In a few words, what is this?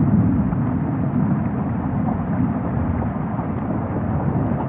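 rumble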